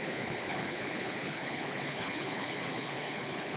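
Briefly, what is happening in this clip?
BAE Hawk jet trainer's turbofan engine running at taxi power.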